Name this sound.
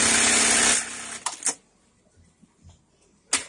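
sewing machine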